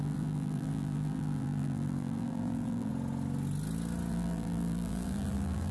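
A vehicle's engine running steadily, heard from inside the cab while driving; about four seconds in its note changes, with a lower tone coming in and the upper tones shifting.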